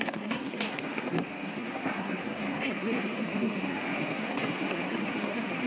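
Wheeled luggage rolling along a jetty deck: a steady rumble with occasional sharp clicks as the wheels go over the deck.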